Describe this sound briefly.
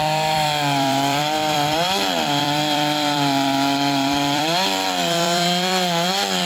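Two-stroke chainsaw bucking a large oak log. The engine note dips and recovers repeatedly as it loads up in the cut.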